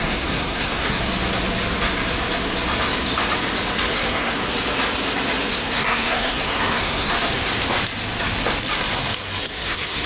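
Potato pancakes sizzling and crackling steadily in hot oil in a frying pan.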